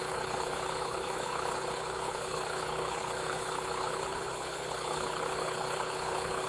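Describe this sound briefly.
Engine of a homemade bandsaw mill running steadily under load as the band blade saws through a log of dry spruce, which is hard to cut.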